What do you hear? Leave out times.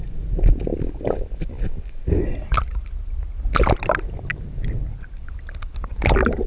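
Sea water sloshing and splashing around a camera at the surface as a freediver comes up and goes back under, with several sharp splashes.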